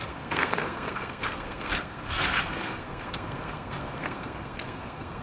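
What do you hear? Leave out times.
Metal hand tools clinking and rattling in a tool bag as it is rummaged through: irregular clicks and short rattles.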